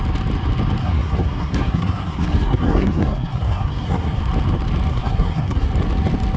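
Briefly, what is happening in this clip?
Wind rushing over the microphone of a racing bike's action camera at race speed, with road and tyre noise underneath.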